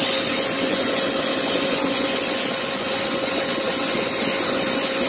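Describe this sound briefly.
Steady machine hum and hiss from a running CNC lathe, with a steady mid-pitched tone over it.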